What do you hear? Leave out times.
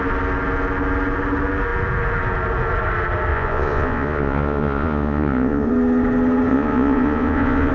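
Nanrobot LS7+ electric scooter's hub motors whining under way.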